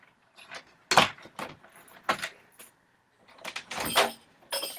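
Keys jangling and clicking at a door lock as the door is unlocked: a string of sharp metallic clicks and rattles, with a longer rattle about four seconds in.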